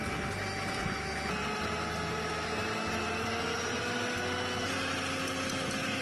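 Electric hand mixer running steadily, its wire beaters churning cottage cheese, sugar and egg in a glass bowl. The motor whine holds several steady tones whose pitch shifts slightly a couple of times as the load changes.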